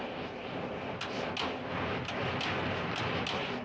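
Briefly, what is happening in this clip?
Forge fire burning and crackling.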